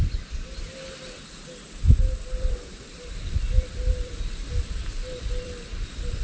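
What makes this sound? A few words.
insects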